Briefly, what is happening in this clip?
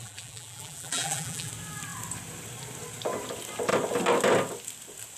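Potato tikkis shallow-frying in oil in a nonstick pan, a low steady sizzle, with a slotted steel skimmer scraping and knocking against the pan as the tikkis are lifted out.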